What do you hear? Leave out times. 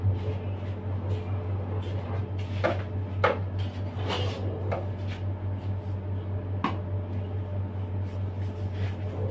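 Irregular knocks, taps and clinks of cake-decorating tools, tubs and bottles being handled on a worktop and cake turntable.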